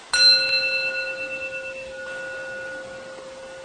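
A meditation bell of the bowl type, struck once about a third of a second in. Its clear, bell-like ring fades slowly, and a faint tone is still sounding at the end.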